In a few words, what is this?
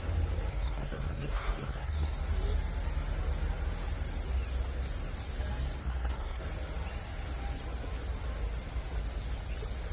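insects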